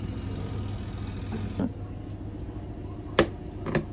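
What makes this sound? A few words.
clinks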